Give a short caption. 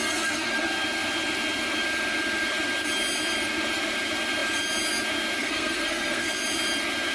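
CNC router spindle running with an end mill cutting Delrin plastic: a steady whine with several fixed high tones over a noisy cutting sound.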